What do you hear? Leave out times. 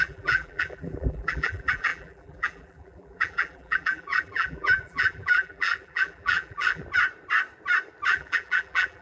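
Curly maple pot-style turkey friction call with a green slate surface, played with a wooden striker.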